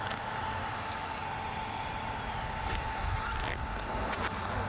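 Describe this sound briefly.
Handheld blow dryer running steadily: a constant motor whine over rushing air, with a few short clicks as vinyl wrap is peeled off.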